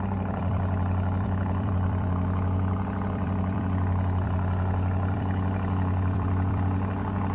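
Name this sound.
car engine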